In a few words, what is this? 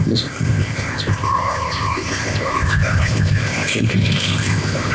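diesel locomotive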